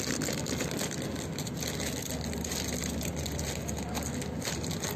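Plastic toy packaging crinkling and crackling as it is handled, with a sharper click near the end, as a Plarail Thomas engine is worked free of its plastic.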